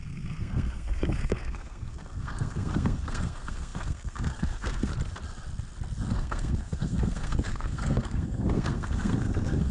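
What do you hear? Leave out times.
Mountain bike ridden fast down a rough dirt and rock trail, heard from a camera on the bike or rider. Tyres run over dirt and stones, the bike knocks and rattles over bumps, and wind rumbles on the microphone.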